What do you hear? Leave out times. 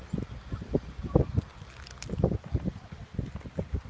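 Irregular low thumps and rumbling of wind and handling noise on a phone microphone outdoors.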